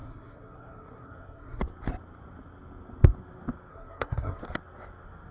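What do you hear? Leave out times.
Irregular sharp knocks and clunks on a small fishing boat, about a dozen in all.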